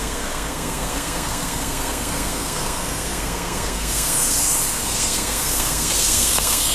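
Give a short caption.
Iwata Supernova spray gun hissing as it sprays metallic silver base coat, in passes.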